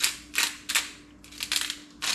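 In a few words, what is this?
pepper grinder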